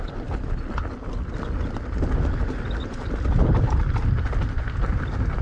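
Mountain bike rolling fast over a rocky trail: tyres crunching on loose stones and the bike clattering with quick irregular knocks, over a steady low rumble of wind on the microphone.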